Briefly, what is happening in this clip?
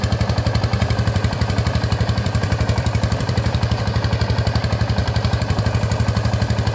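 Single-cylinder Changchai diesel engine of a two-wheel power tiller running steadily with a rapid, even chugging while the tiller pulls an implement across tilled soil.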